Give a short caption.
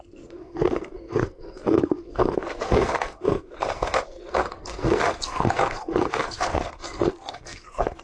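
Shaved ice with coloured frozen chunks crunching between the teeth as it is chewed spoonful after spoonful: a dense, irregular run of crisp crunches with brief lulls.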